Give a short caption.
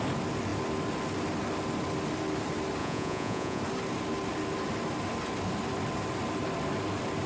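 Steady machine noise from citrus juice processing equipment running.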